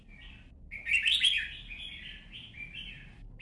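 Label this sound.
bulbul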